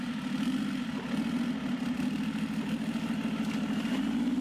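Engine of a mud-covered Jeep Cherokee 4x4 running under load as it climbs a steep muddy bank, with a steady pitch that rises a little near the end.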